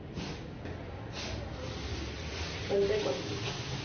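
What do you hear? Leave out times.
Tap water running into a metal sink basin while hands are washed under it.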